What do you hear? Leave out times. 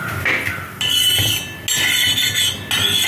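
Steel spatula scraping and clinking on a flat metal dosa tawa in several short strokes.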